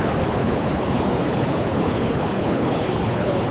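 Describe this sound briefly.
Steady rushing of water pouring over a low spillway weir.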